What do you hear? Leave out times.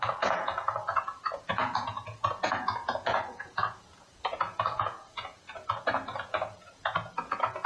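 Computer keyboard typing in quick bursts of keystrokes, with short pauses between words.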